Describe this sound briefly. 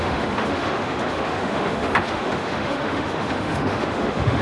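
Steady rain on window glass: a continuous hiss with scattered sharper drop ticks.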